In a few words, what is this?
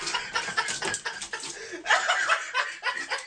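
laughter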